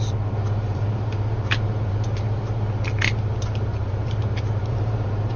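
Felt-tip marker on paper: a short scratchy stroke at the start and a few faint ticks and squeaks about one and a half and two and a half seconds in, over a steady low hum.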